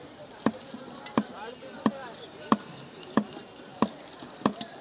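Cleaver chopping fish on a wooden block: sharp, evenly paced chops, about one every two-thirds of a second, starting about half a second in.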